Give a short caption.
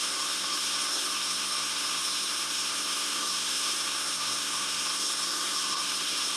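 Band sawmill running steadily: a continuous high-pitched mechanical whine and hiss from the band saw's blade and drive.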